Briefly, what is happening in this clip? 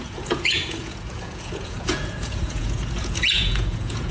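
Peach-faced lovebird giving short, high chirps, about five in all with the last two close together, over faint clicking and rustling as it shreds a palm leaf.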